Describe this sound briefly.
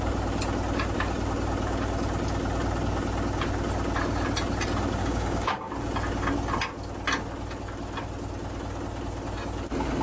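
Diesel engine of a JCB backhoe loader running steadily.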